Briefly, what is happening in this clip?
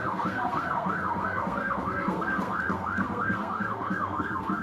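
Emergency vehicle siren on a fast yelp.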